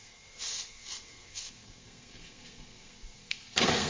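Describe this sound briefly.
Cloth rag rubbing and rustling over a freshly soldered copper pipe and brass shower-valve body, wiping the flux off the warm joint, with scattered knocks as the assembly is handled and set down on wooden blocks.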